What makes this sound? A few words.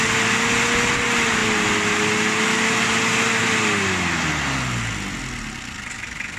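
diesel engine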